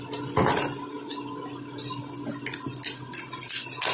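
Handling sounds of a smartphone being lifted out of its cardboard box: scattered light clicks and rustles, a louder tap about half a second in and a couple of sharp clicks near the end.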